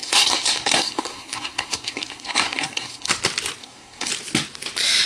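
Plastic VHS cassette and its clamshell case being handled: a series of sharp clicks and clacks, with some plastic crinkling, in a few clusters.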